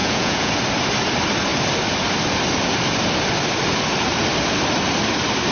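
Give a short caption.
Dudhsagar Falls, a tall multi-tiered waterfall, pouring over rock into a pool below: a loud, steady rush of falling water.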